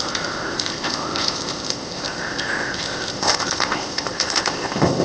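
Raw chicken drumsticks being worked by hand in lemon juice: after a quiet stretch, a run of quick wet squelches and clicks starts about three seconds in.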